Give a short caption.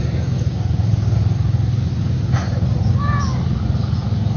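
A kitten mewing.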